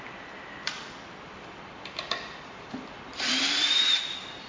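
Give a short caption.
Power drill driving wood screws into a wooden beam through a magnetic-coil PH2 screwdriver bit.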